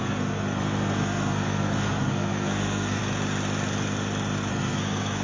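Steady background machine hum with an even hiss, unchanging throughout, from a running motor or electrical appliance near the microphone.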